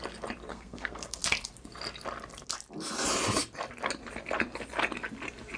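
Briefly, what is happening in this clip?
Close-miked eating of a meal of cheesy mi goreng noodles, kielbasa sausage and hash brown: steady wet chewing full of small clicks, with a few louder short bursts.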